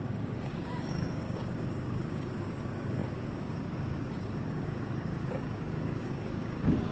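Steady low rumbling background noise, with one short thump about six and a half seconds in.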